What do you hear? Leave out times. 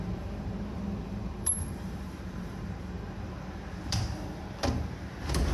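A door being opened.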